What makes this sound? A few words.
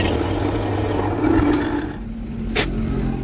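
machine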